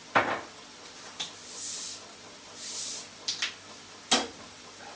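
Kitchen handling clatter: a few sharp knocks and clicks, the loudest about half a second in and just past four seconds, with two brief soft hisses around the second and third seconds.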